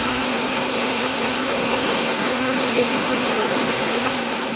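Countertop blender running at one steady speed, pureeing a sauce of chopped apple, garlic, scallions and ginger in liquid. Near the end it is switched off and the motor winds down, its pitch falling.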